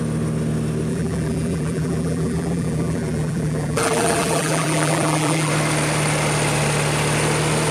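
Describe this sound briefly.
Fendt Favorit 612 LSA tractor's diesel engine running steadily while pulling a mouldboard plow through the soil.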